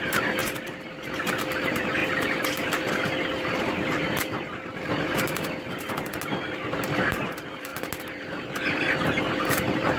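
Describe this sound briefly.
Electric arc welding on steel rods, a continuous crackle with sharp pops, in several runs broken by brief pauses, over a faint steady hum.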